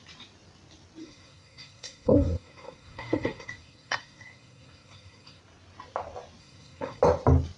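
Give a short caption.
Hand tools and small plastic parts handled and set down on a wooden workbench: scattered clicks and knocks.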